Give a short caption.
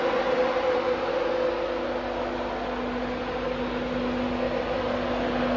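Class 91 electric locomotive and its train at close range.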